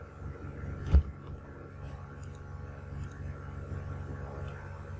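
Steady low electrical hum in the background, with a single thump about a second in.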